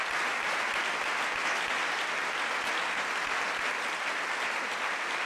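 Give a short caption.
Audience applauding.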